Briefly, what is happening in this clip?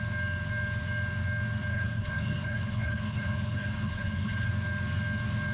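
A grade-crossing warning bell rings steadily.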